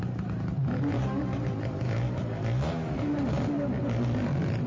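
Small motorcycle engine revving hard as it rides around the steep dirt wall of a pit, its pitch rising and falling over and over.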